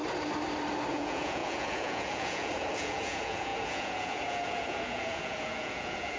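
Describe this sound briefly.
Keikyu electric commuter train running along an underground station platform, slowing as it comes in. Its motor whine falls slowly in pitch over the rumble of wheels on the rails, and the sound grows quieter.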